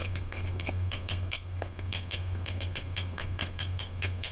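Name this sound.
screwdriver and pencil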